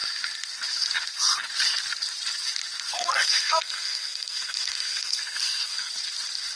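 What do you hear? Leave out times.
Bicycle tyres rolling fast over a leaf-strewn dirt trail, a steady high hiss with crackle.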